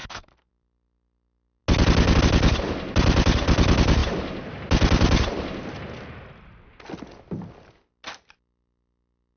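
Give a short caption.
AK-47 rifle firing on full automatic: short bursts of rapid shots, each dying away in a long echoing tail. They come in three volleys of several bursts each, with brief silences between.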